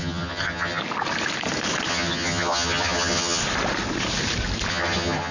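Rice stalks rustling and snapping, and shallow paddy water being disturbed, as hands push through the plants. Many sharp clicks and crackles, with a louder rustling hiss about three seconds in.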